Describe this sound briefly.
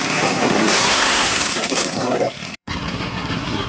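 Yamaha Raptor quad's single-cylinder four-stroke engine revving hard on the approach to a jump.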